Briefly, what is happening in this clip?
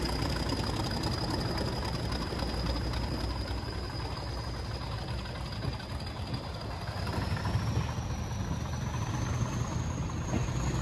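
Class 40 diesel locomotive D213 pulling away under power.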